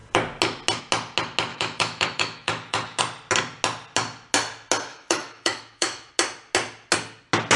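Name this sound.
hammer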